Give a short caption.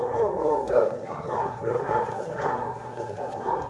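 Dogs barking in a shelter kennel ward: a continuous din of many short, overlapping barks with no break.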